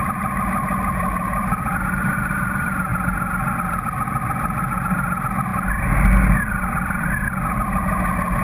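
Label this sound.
motorcycle engines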